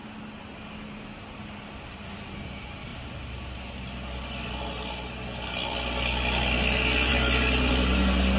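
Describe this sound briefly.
Road traffic on a hill: buses and other vehicles drive past with diesel engines running.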